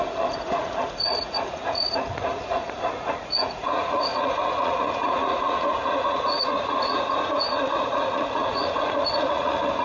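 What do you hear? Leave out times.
Home-built garden-railway model of the Mh.6 steam locomotive running with its coaches: a quick, rhythmic rolling rattle of wheels and drive on the track, with a light steady squeal from the tender, which is unoiled and was cured afterwards with a few drops of oil.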